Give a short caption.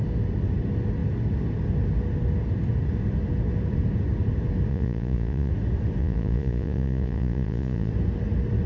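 Jet airliner cabin noise at a window seat beside the engine as the plane comes in to land: a steady deep rush of engine and airflow noise with a few steady whining tones over it.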